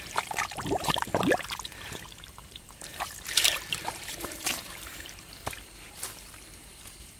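Hands sloshing and splashing in shallow muddy water while groping for fish, with irregular small splashes and drips that thin out in the last few seconds.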